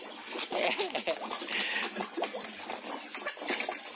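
Koi splashing and sucking at the water surface as they crowd a hand to take food, with many short irregular splashes and slurps.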